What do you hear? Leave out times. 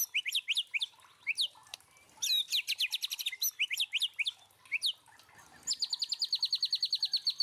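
White-rumped shama giving its rattling 'kretekan' calls, the agitated call used to provoke other shamas. It makes long runs of very fast repeated notes.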